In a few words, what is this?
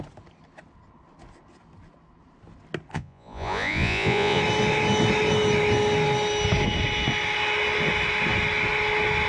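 hand vacuum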